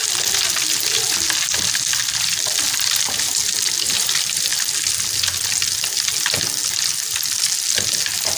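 Flour-coated chicken pieces deep-frying in hot oil: a steady sizzle full of small crackles and pops.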